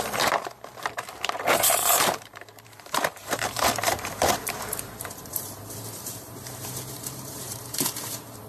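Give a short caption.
Plastic and cardboard action-figure packaging crinkling and tearing, with scattered sharp clicks and knocks as it is pulled open.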